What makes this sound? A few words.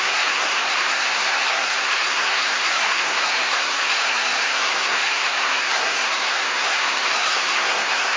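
rain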